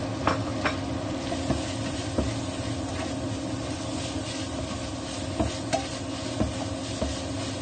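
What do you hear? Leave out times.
Sliced beef sizzling in hot oil in a wok with fried chili-shallot-garlic paste, stirred with a spatula that knocks and scrapes against the pan now and then.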